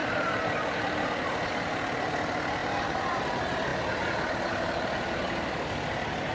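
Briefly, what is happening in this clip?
A fire engine passing slowly, its engine running under crowd chatter.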